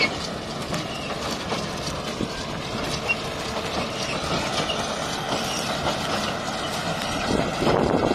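A 110 hp New Holland T5060 tractor pulling a New Holland BB940A four-twine large square baler through straw, running steadily with a continuous mechanical clatter from the baler. There is a louder swell about eight seconds in.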